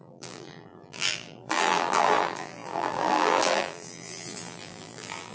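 Hard plastic toy pieces knocking and clattering as they are handled. A sharp knock comes about a second in, followed by two spells of rattling and a few lighter taps.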